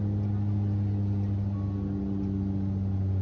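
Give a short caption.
Turboprop airliner's engine and propeller drone heard from inside the cabin while the plane climbs: a loud, steady low hum with a few higher overtones.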